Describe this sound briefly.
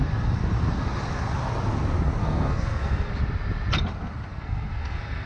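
Heavy diesel tow truck engine running steadily with a constant low hum, with wind buffeting the microphone.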